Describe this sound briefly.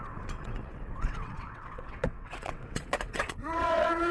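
Close explosion: a long, loud rushing roar as the blast throws up dust.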